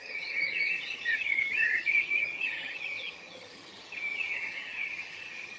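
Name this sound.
bird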